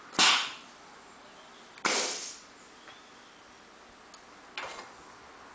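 Sharp bursts of compressed air venting from the pneumatics of a balloon-catheter heat-set machine, as its pressure or vacuum valves switch. Two loud hisses come about a second apart, the second lasting longer, and a fainter one follows a few seconds later.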